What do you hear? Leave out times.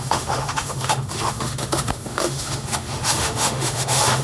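Cardboard box being opened and handled: flaps rubbing and scraping.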